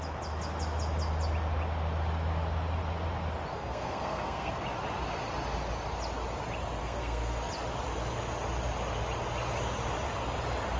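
Wind rumbling on the microphone and tyre noise while riding a bicycle along a paved path. A quick run of high ticks, about four a second, comes near the start.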